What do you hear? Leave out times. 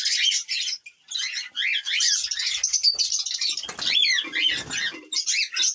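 A flock of cockatiels in an aviary chirping and calling continuously. Several short bursts of wing flapping break in.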